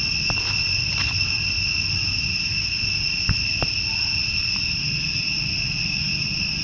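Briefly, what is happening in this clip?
Insects droning steadily at one high pitch without a break, over a low rumbling noise.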